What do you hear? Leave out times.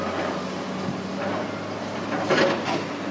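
Excavator's diesel engine running steadily.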